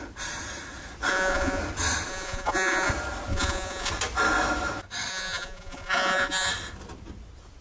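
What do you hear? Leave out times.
A woman breathing hard and gasping in labour.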